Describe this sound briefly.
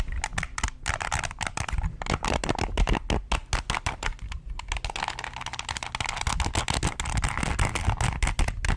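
Small plastic Rubik's cube handled and twisted close to the microphone: quick, irregular clicking and clattering of its turning layers, with a few brief pauses.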